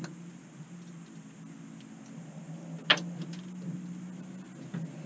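Boat motor humming steadily, with a few light clicks and one sharper knock about three seconds in.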